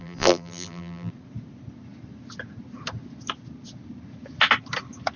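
A sharp slap about half a second in, then scattered light taps and clicks with a quick double one near the end, from hands striking each other and the body while signing. A steady low hum runs underneath.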